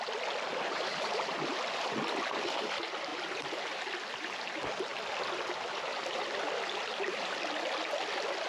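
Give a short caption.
Small stream running over stones: a steady rush and trickle of water.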